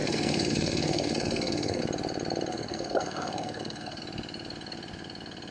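Sawmill running in the background: a steady engine sound with many even tones that grows gradually quieter. About two and a half seconds in, a short, sharp pitched sound briefly stands out above it.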